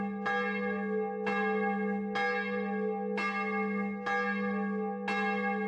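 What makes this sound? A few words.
church bell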